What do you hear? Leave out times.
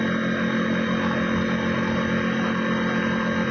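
Engine running steadily at an even speed, with a regular low pulsing beat.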